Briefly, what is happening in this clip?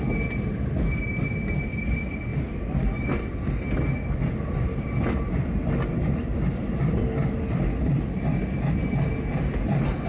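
A steam train passing at walking pace: coach wheels clatter over the rail joints in a steady rhythm.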